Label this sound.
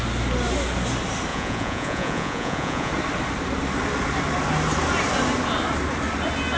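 bus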